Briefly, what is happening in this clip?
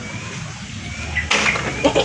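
Farm animals in a wooden goat shed.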